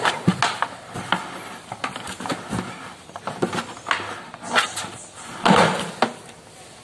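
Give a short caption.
Handling noise from a plastic paint bucket with a water-heater element fitted through its side: scattered taps, knocks and rubbing.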